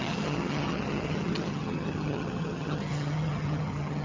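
Road traffic: a motor vehicle engine running steadily close by, its hum growing stronger about two and a half seconds in over a constant low rumble.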